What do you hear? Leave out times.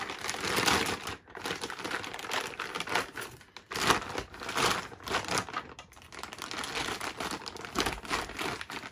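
Blue plastic wrapping crinkling and rustling in irregular bursts, with short pauses, as it is handled and pulled off a sewing machine.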